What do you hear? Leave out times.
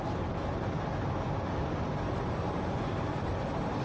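Table tennis rally.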